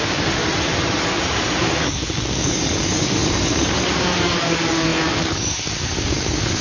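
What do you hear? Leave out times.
Angle grinder with an abrasive cut-off disc cutting through a square steel tube, running with a steady high whine.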